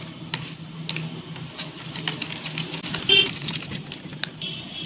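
A spoon stirring milk powder into milk in a bowl, with light, irregular clicks and taps of the spoon against the bowl's sides. A faint steady hum runs underneath.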